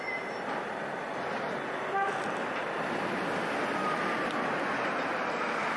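Former Hong Kong double-deck tramcar running on rails, a steady running noise, with one short pitched toot about two seconds in.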